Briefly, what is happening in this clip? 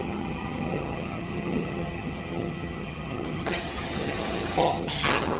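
EVAC vacuum toilet flushing.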